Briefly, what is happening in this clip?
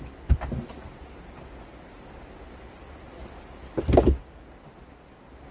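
Heavy rocks knocking and thudding as they are set down on a stacked dry-stone wall.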